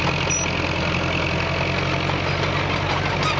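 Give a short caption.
Track-Marshall crawler tractor's diesel engine running steadily under load as it tows a plough through the field.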